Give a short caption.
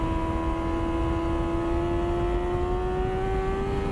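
2009 Kawasaki ZX-6R's inline-four engine heard onboard at speed on track.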